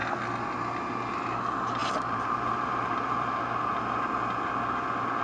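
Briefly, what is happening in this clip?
HVAC vacuum pump running steadily with an even hum and hiss as it evacuates a heat pump system. It has gone quieter, the sign that the system is being pulled down into a deep vacuum.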